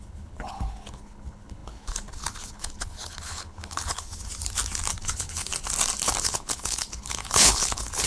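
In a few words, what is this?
card pack wrapper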